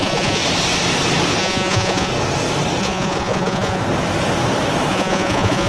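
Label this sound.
jet engine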